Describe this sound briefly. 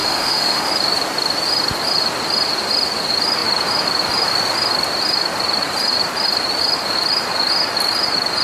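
Steady high-pitched insect chirping in a rapid, even pulse, over a soft rushing noise that slowly swells and fades.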